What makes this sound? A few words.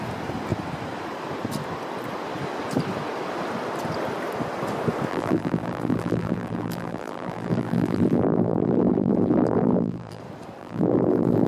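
wind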